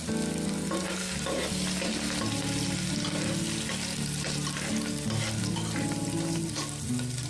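Metal spatula stirring and scraping in an aluminium pressure cooker while cumin, garlic and ginger fry in hot oil: a steady sizzle with many scattered clicks and scrapes of the spatula against the pot.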